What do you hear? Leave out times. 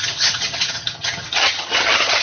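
Yu-Gi-Oh trading cards handled and flipped through by hand.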